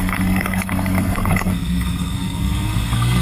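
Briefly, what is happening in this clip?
Ultralight trike engine driving its pusher propeller.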